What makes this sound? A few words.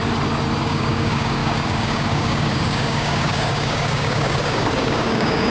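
train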